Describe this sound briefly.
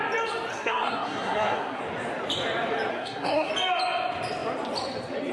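Basketball bouncing on a hardwood gym floor in short, sharp thuds, over constant chatter and calls from many voices in a large hall.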